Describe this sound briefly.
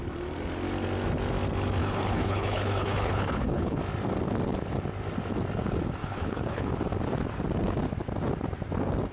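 Wind buffeting the microphone of a moving vehicle over road and engine noise.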